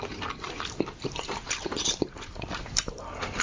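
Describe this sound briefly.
Close-miked chewing and eating of soft king crab meat, full of small wet mouth clicks, with chopsticks and a spoon scraping and stirring crab meat in the crab shell.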